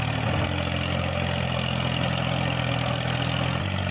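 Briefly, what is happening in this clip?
Engine running steadily with a low, even drone, like a tractor engine idling.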